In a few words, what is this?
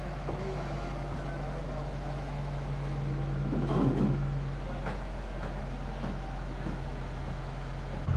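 car engine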